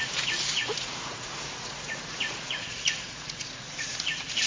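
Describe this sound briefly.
Outdoor ambience with a small animal chirping.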